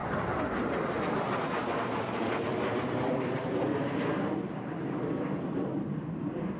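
Pair of Cessna A-37 Dragonfly jets flying overhead, their twin General Electric J85 turbojets making a loud, steady jet noise. The high hiss drops away suddenly about four and a half seconds in.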